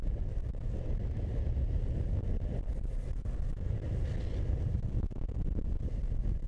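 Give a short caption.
Heavy wind rush on the microphone at downhill speed over a steady rumble of skateboard wheels on asphalt, with a few short higher-pitched hisses along the way.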